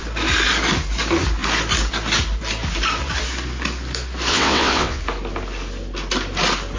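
Cardboard box being opened by hand: the end flap pulled open and the inner cardboard tray slid out, with scraping and rubbing of cardboard on cardboard and many short clicks. The longest scrapes come about half a second in and about four and a half seconds in.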